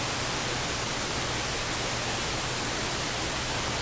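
Steady, even hiss with a faint low hum underneath and no distinct events: the recording's background noise.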